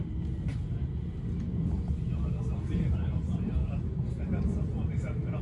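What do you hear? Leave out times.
C25 metro train in motion, heard from inside the carriage: a steady low rumble of wheels and running gear.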